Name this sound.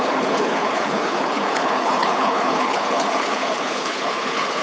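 vehicle engine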